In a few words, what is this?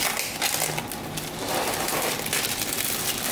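plastic wrap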